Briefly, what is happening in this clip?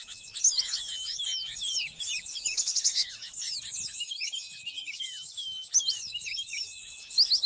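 Cinereous tits (gelatik batu) calling and chirping over each other as a bird-lure recording.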